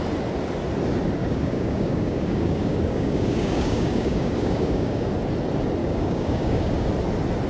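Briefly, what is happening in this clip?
Ocean surf breaking among rocks and washing up a sand beach.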